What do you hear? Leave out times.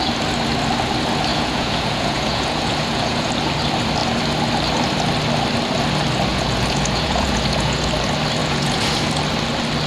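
Water falling and trickling steadily down a small faux tree-stump garden fountain.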